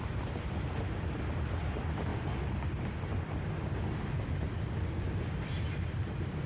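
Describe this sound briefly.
Freight train of tank cars rolling past.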